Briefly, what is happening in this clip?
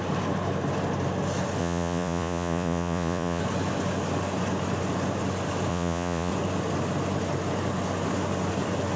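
Feed grinder-mixer running steadily with only its mixer engaged, a constant mechanical drone, while crushed oyster shell is poured slowly into its hopper.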